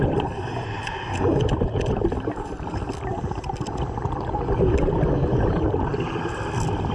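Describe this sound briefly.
Underwater sound of a diver breathing on an air supply.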